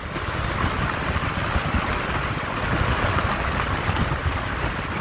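Rushing wind and road noise of cars driving along a highway in a convoy, a steady hiss over an uneven low rumble.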